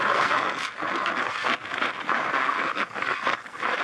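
Wind buffeting the microphone over the wash of small surf waves breaking on a sandy beach, a steady rushing noise with irregular gusty surges.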